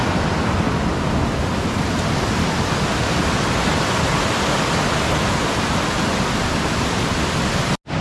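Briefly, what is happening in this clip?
Steady rush of a fast mountain stream tumbling over rocks as white water.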